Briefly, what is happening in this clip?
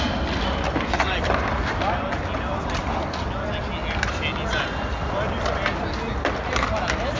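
Skateboard wheels rolling on the concrete of a skatepark bowl.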